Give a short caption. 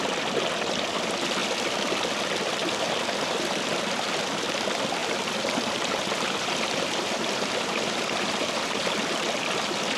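Running water, a steady rushing sound like a stream.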